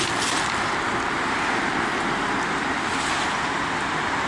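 Steady outdoor background noise, an even hiss with no distinct events.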